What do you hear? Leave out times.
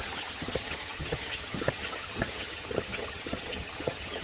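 Steady high-pitched chirring of insects.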